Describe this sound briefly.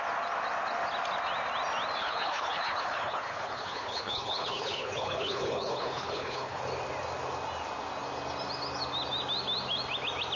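Small songbirds singing.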